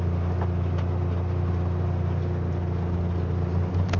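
John Deere Gator utility vehicle's engine running steadily as it drives along at an even speed, a constant low hum. The hum shifts slightly near the end.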